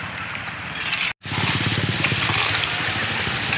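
Motor scooter engine running as it rides past close by through shallow water. The sound drops out for an instant about a second in and comes back louder.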